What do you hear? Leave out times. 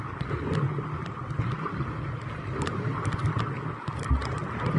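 Underwater ambience picked up by a submerged camera: a steady, muffled low rush of water with many scattered sharp clicks and ticks. It grows louder.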